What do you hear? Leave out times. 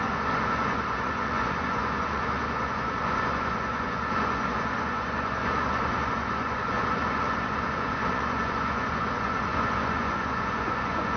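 Engine of a river passenger launch running steadily under way, heard from on board: a constant loud drone with a steady whine over it.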